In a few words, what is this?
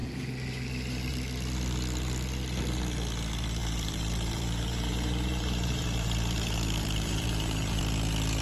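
tractor engine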